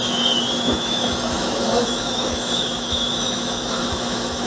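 Dental equipment running during treatment: a steady high whine that wavers slightly in pitch, over a constant hiss.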